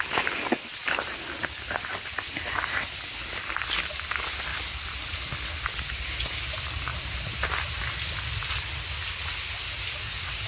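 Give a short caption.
Footsteps of a hiker on a leaf-littered woodland trail.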